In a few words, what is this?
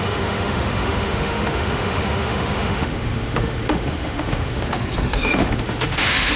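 bus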